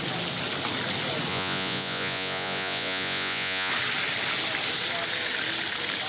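Fish deep-frying in a large pan of hot oil: a faint, steady sizzle.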